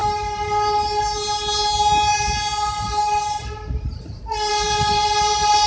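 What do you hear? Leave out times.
Indian Railways train horn held in two long steady blasts.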